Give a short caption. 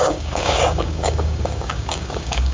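Close-miked biting and chewing of a thick slab of pork belly, with many sharp, short crunches scattered through the chewing.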